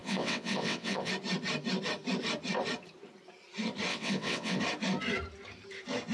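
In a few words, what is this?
meat preparation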